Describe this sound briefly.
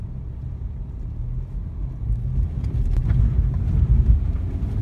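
BMW 320d's two-litre four-cylinder turbodiesel running under load as the car drives through snow, heard from inside the cabin: a low rumble that swells and eases with the throttle. A few sharp clicks sound over it.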